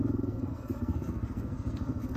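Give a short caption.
A dirt bike's engine running close by as it rides a rough forest trail.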